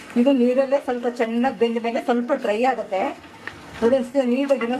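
A woman talking, with a wooden spatula stirring chicken as it fries in a pan under her voice, giving faint scraping and sizzling.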